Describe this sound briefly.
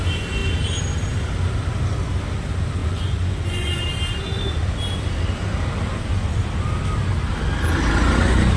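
Busy street traffic: auto-rickshaw and car engines running with a steady low rumble, and vehicle horns tooting.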